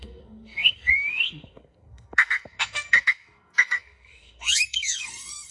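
Indian ringneck parakeet whistling and chirping: a rising whistle about half a second in, a quick run of short sharp chirps in the middle, then near the end a loud series of swooping whistles that dive down and climb back up.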